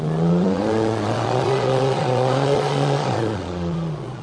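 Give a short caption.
Toyota Tacoma's engine revving under load as the truck crawls through a deep rut.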